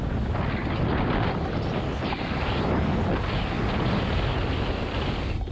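Loud, steady wind noise buffeting an action camera's microphone as a snowboard runs fast down a groomed piste, mixed with the board's edge scraping over hard-packed snow through a carved turn.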